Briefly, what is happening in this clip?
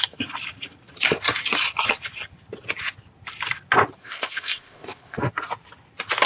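Paper and card being handled: scattered rustles, slides and light taps as craft papers, tags and an envelope are gathered and stacked by hand.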